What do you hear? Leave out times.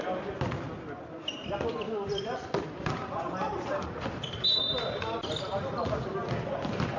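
Live sound of an indoor basketball game: the ball bouncing on the court, sharp knocks, short high sneaker squeaks and players' voices calling out.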